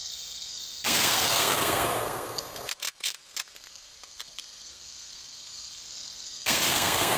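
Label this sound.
rifle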